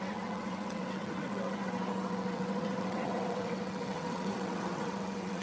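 A steady, constant-pitched engine hum, like a motor idling nearby.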